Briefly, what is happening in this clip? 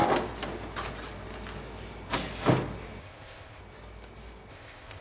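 Cardboard shoebox and its lid being handled and moved: a few short knocks and scrapes.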